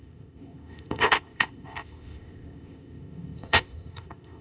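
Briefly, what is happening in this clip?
18650 lithium-ion cells being handled on a wooden tabletop: several clusters of sharp clicks and knocks as the metal-ended cells are picked up, tapped against one another and set down.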